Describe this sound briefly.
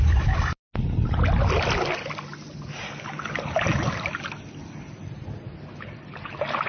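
Creek water sloshing and splashing in irregular bursts over a low rumble.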